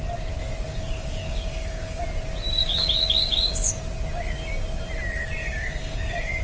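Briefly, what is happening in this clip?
Songbirds singing.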